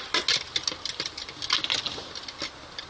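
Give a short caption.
Handling noises.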